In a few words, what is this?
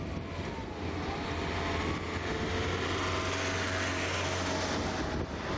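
helicopter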